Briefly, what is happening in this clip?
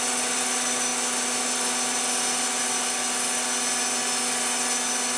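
Phlatprinter CNC mill cutting fibreglass sheet: the spindle motor runs with a steady whine while the bit grinds through the fibreglass.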